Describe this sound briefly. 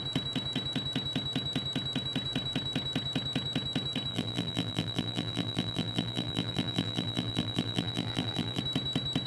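A 4-inch JBL midrange speaker driven hard by a test signal.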